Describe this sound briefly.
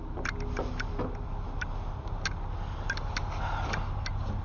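Heavy diesel engine idling steadily, with scattered clicks and knocks from climbing into a backhoe cab.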